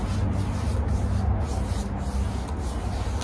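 Paintbrush swishing faintly across a painted furniture top in short strokes, over a steady low hum.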